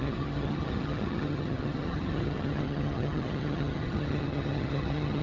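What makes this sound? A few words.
car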